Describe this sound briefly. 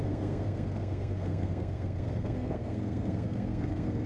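Motorcycle engine running steadily at cruising speed, heard from the bike carrying the camera, a constant low drone.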